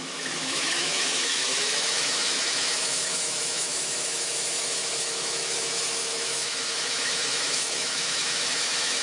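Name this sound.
belt grinder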